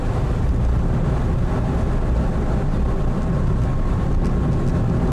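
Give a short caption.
A car driving along a road: a loud, steady low rumble of engine and tyre noise.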